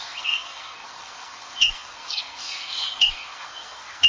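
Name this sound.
pig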